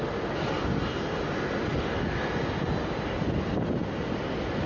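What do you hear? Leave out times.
Steady rumble of jet aircraft engines on the airport apron, with a faint high whine over it. Wind buffets the microphone, making the low end rise and fall unevenly.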